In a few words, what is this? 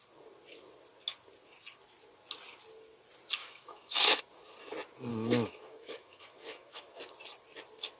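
chewing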